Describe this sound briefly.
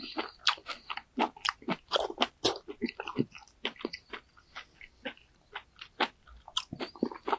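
A person chewing raw baby squid sashimi: a steady stream of short, wet mouth clicks and smacks.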